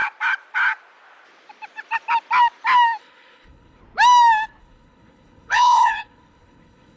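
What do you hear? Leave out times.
A series of pitched animal calls: quick runs of short calls.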